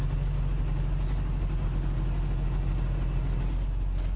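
A semi-truck's diesel engine running steadily at highway cruising speed, heard from inside the cab as a deep, even hum over road noise.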